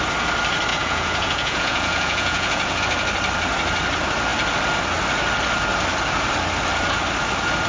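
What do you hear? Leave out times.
Heavy diesel road-paving machinery running steadily, with a constant high whine over the engine noise.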